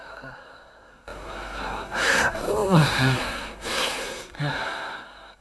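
A man sighing and breathing heavily, several long breaths between about one and a half and four and a half seconds in, some with a low falling moan.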